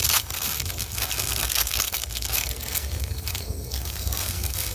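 A red plastic food packet crinkling and crackling as hands handle it and open it, in a run of irregular crackles.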